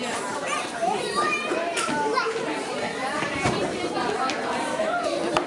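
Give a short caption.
Many children talking and calling out at play, their voices overlapping continuously, with a few short sharp knocks.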